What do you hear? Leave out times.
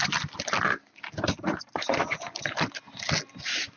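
Baseball card packs and cards being handled: irregular rustling, scraping and light tapping of wrappers and card stacks.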